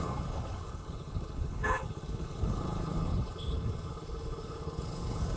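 Motorcycle engine running low and steady in slow traffic, with a low rumble of wind on the microphone. A vehicle horn toots once, briefly, about one and a half seconds in.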